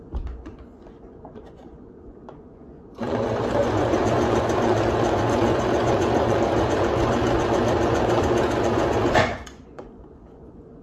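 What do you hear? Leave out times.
Singer SewMate computerized sewing machine stitching fabric in two steady runs.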